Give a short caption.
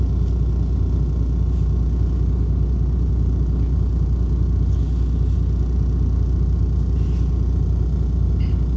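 Steady low rumble of a city bus's engine and running gear, heard from inside the passenger cabin.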